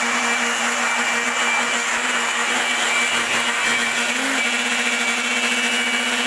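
Handheld electric blower running at full speed, blowing dust out of an open desktop computer case: a steady rush of air with a constant whine from the motor. It cuts off suddenly near the end.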